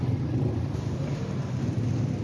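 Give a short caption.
Steady low rumble of street traffic, with wind buffeting the phone's microphone.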